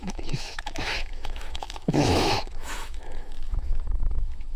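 A dog barking and whining in a few short outbursts, the loudest and longest about two seconds in.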